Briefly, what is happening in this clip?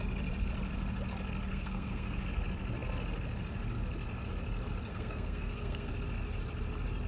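A steady, low engine drone, with faint distant voices.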